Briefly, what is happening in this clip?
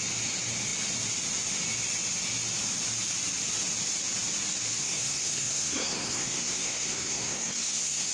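Robotic arc welder's welding arc hissing steadily against a steel frame, stopping and restarting a couple of times as the torch moves between joints.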